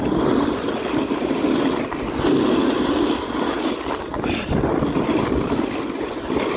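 Wind rushing over the microphone during a fast ski descent, rising and falling in gusts, mixed with the hiss and scrape of skis on snow.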